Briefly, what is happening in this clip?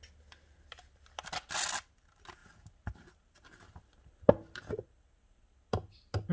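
A personal blender's motor winds down.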